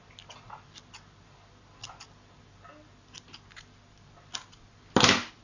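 Small scissors trimming a cotton wick: a string of light, irregular clicks and snips, then one louder short rush of noise about five seconds in.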